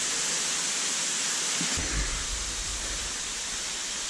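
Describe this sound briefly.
Steady, even rushing hiss.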